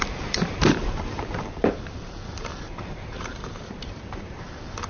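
A few light clicks and taps over faint hiss, the loudest about half a second in.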